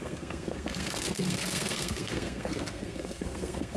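Hot pot broth simmering faintly in a steel pot, with a brief burst of crinkling about a second in that lasts about a second.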